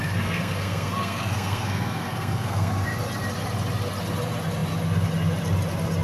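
Diesel tractor engines idling steadily, a low even hum.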